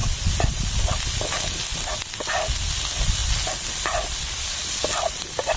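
Stir-fry of cauliflower, egg and petai beans sizzling in a frying pan, stirred with a wooden spatula that scrapes and knocks against the pan many times.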